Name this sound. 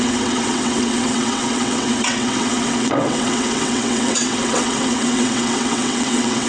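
stand mixer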